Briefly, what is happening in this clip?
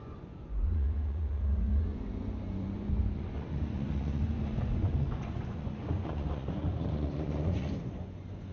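Cat 966G wheel loader's diesel engine running and revving as it works.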